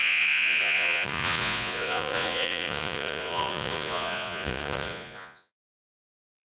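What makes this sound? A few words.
buzzer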